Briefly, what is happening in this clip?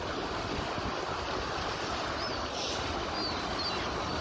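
Wind buffeting the microphone over the wash of small waves on the shore: a steady low rumble.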